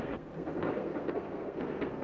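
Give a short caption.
Pannier tank steam locomotive hauling a train of loaded coal wagons: continuous rumbling and clattering of wheels on rails.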